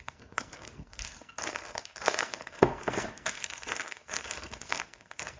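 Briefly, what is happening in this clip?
Plastic packaging crinkling and rustling in irregular bursts as small guitar parts are unwrapped and handled.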